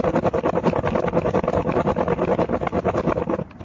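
Plastic spirograph gear wheel driven fast round the inside of a toothed plastic ring by a pen, its teeth clattering in a quick, steady run of clicks. The clattering stops near the end as the drawing is finished.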